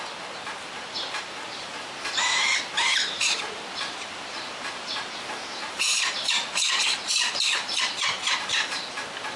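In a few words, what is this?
falcon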